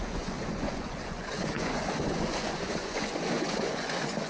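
Sea surf washing and wind buffeting the microphone: a steady, rushing noise.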